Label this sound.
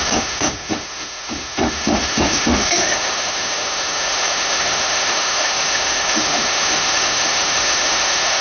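stir-frying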